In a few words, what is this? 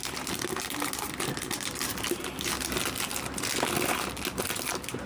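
card pack wrapper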